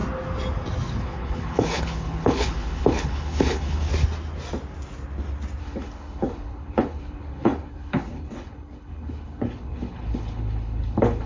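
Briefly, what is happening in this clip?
Irregular knocks and taps of food preparation on a wooden board, with some rubbing and scraping between them, over a low rumble.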